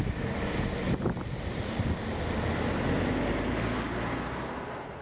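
Blizzard wind gusting and buffeting the microphone with a rough, low rumble. A passing vehicle's rush on the slushy road swells and fades in the middle.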